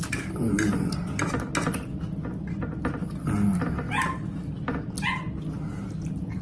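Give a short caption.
Close-miked eating at the table: chewing and crunching salad with raw onion, with lip smacks and clicks of cutlery.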